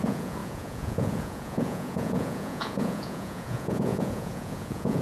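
Distant aerial fireworks: muffled low booms and pops arriving irregularly, about one a second, some in quick clusters.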